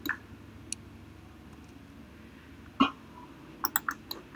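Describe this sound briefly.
Scattered, irregular clicks of a computer mouse, about a dozen short sharp clicks in bunches, over near-silent room tone.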